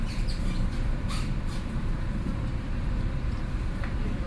Nangang, Taipei - Blue Line (Taipei Metro)
from Nangang Exhibition Center station to Yongchun, Binaural recordings, Sony PCM D50 + Soundman OKM II
Taipei City, Taiwan, 31 October, 17:16